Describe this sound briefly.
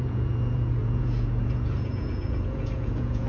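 Cabin noise of an SMRT C751B metro train pulling into a station: a steady low running hum.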